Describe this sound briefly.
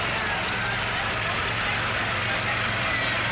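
Small engine of a riding lawn mower running steadily as it pulls a barrel train past.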